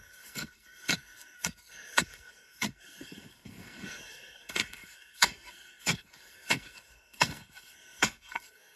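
A series of short, sharp knocks or crunches, roughly one every two-thirds of a second, with a pause about three and a half seconds in.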